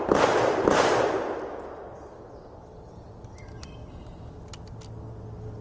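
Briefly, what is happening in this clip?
Pistol firing 124-grain rounds, each shot a sharp report that rings on briefly.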